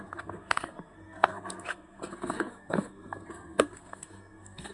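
Small utility knife slitting packing tape on a cardboard insert, with the cardboard scraping and being handled as it is pulled free: a run of irregular clicks and short scrapes.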